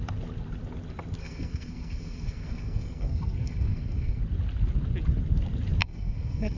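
Wind buffeting the camera microphone on an open boat, a steady low rumble, with a few sharp clicks and knocks and brief voice sounds near the end.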